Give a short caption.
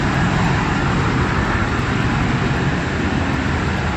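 Steady, loud drone of a ship's engine room.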